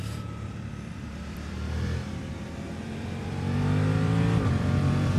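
Suzuki GSX-8S's parallel-twin engine running under way, its note rising as it accelerates from about three seconds in, then a short break in the note near the end.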